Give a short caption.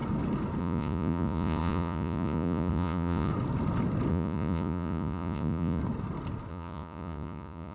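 Wind rumble and road noise on a handlebar-mounted GoPro while a bicycle rolls along an asphalt street.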